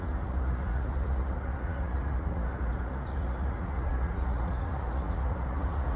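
Steady outdoor ambience on a rooftop webcam's microphone: a low rumble with a faint hiss over it, and no distinct events.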